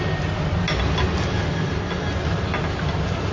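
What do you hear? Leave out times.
Wet hands pressing and shaping a sticky mix of poha, peanuts and jaggery syrup in a kadhai: a few faint, light ticks over a steady low hum.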